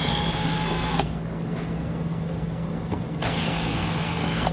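Cordless drill/driver running in two bursts of about a second each, a few seconds apart, backing out the fasteners that hold a plastic under-bumper access panel.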